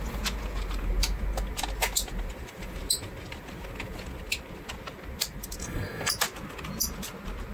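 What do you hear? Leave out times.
Scattered, irregular small clicks and taps of a screwdriver and small screws against the plastic underside of a laptop as its case screws are driven back in.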